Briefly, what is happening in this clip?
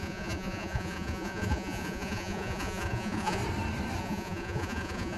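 Loaded ethanol tank cars of a freight train rolling past at a grade crossing.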